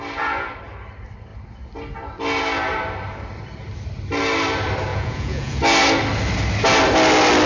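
Union Pacific diesel freight locomotive's air horn played in a series of about five blasts of several notes at once, short and long, each louder than the last as the train approaches. A low rumble builds underneath as the locomotive nears.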